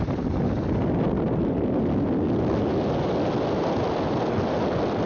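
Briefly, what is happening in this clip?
Wind buffeting the microphone of a camera moving down a ski slope: a steady noise, heaviest in the low end.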